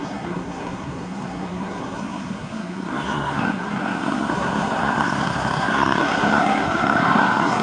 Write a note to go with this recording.
"en ces lieux qui évoquent la vie protégée, loin du bruit et la fureur du monde moderne", voici donc ce qu'on entend (et ce qu'on voit) du Chemin Lisière de la forêt. Je teste l'appareil photo Sony DSC-HX60V en quête de trouver une "caméscope de dépannage" (je rêve de mieux mais c'est cher et lourd). Ce qu'on peut faire est cadrer, zoomer, faire des traveling plus ou moins et éviter de trop bouger. Le son est très bien rendu, l'image est exploitable mais il faut se contenter d'un réglage unique (pas de correction d'exposition ou de réglage personnel, faible dynamique pour les nuages). À la fin une séquence tournée au smartphone (galaxy s8), c'est différent mais pas meilleur et même décevant (surtout le son!!!) (pourtant le smartphone exploite un débit vidéo beaucoup plus lourd et une qualité de couleur meilleure pour les plantes vu de près). Pour montrer des aspects sonores et visuels de CILAOS, le petit appareil photo convient bien mieux.